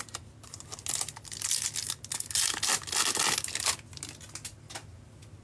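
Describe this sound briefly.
Foil wrappers of Topps baseball card packs being torn open and crinkled by hand.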